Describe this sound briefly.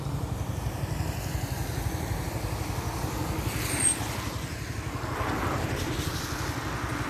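Steady low engine rumble with wind and road noise from riding along a wet road.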